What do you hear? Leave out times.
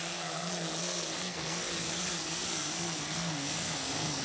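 Pulling tractor's diesel engine running flat out under full load as it drags the sled.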